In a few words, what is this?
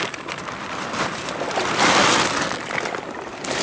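boat, gear handling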